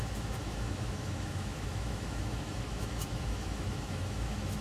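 Steady low hum with a haze of air noise behind it, and a few faint ticks.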